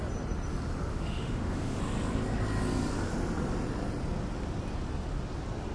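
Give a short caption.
Road traffic: a steady low rumble.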